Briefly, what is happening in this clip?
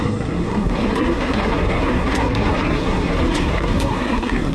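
Mountain bike rolling along dirt singletrack, heard from a handlebar-mounted camera: steady tyre and wind rumble.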